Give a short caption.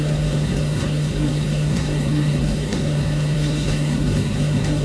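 Steady electrical mains hum from the lecture hall's sound and recording system.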